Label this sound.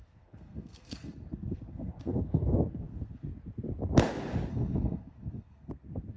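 rifle volley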